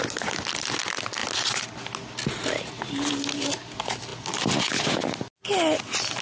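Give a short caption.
Foil blind-bag packet crinkling and tearing in irregular bursts as it is torn open and handled.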